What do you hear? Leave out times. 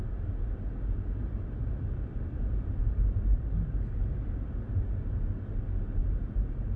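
Steady low rumble inside a moving car's cabin: engine and tyre noise while driving.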